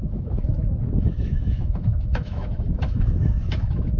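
Wind rumbling and buffeting on the microphone aboard a small boat, with several sharp knocks in the second half.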